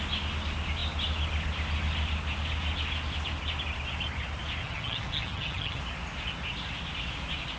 Binlang Rd., Beinan Township - in the woods
Stepping on leaves, Birds singing, Traffic Sound, Zoom H6 M/S